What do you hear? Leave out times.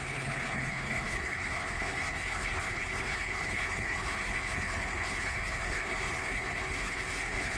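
IMT 560 tractor's diesel engine running steadily under load while pulling a disc harrow, heard from inside the cab.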